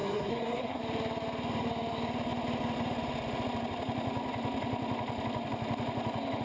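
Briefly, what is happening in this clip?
Cub Cadet 80 garden tractor's single-cylinder engine running steadily while driving off-road.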